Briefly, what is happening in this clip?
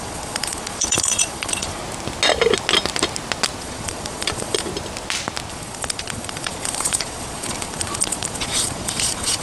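Wood fire of split logs crackling in an open fire bowl.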